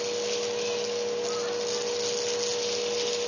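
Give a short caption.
Vacuum cleaner running steadily with a whine, its bare hose sucking up dry egg noodles from carpet.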